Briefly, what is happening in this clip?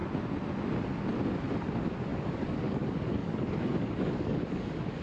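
Steady road noise of a car driving: tyre rumble mixed with wind noise.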